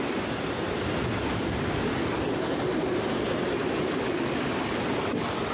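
Steady rushing of a waterfall, with one brief thump a little past five seconds in.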